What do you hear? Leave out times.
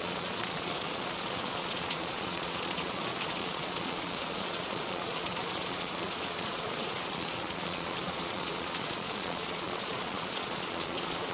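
Gentle rain falling steadily, an even patter of many drops.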